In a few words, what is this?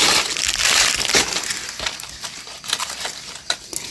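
dry leaves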